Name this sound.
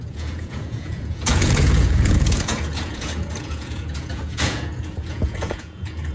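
birdcage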